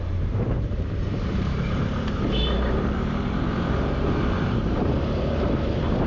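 Motorcycle engine running steadily while riding along the road, a continuous low rumble.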